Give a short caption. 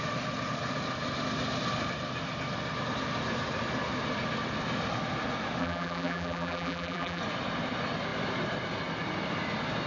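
A long freight train of loaded coal hopper cars rolling past.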